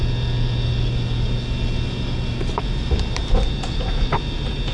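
A steady low hum with a few faint steady tones above it, with several short clicks and knocks in the middle, one of them louder about three and a half seconds in.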